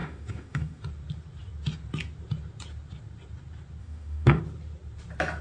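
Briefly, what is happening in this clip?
Silicone spatula stirring flour and sugar in a glass bowl.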